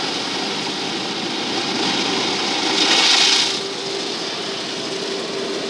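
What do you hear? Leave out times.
Automatic car wash heard from inside the car: water spraying and running over the windscreen, with a steady machine hum.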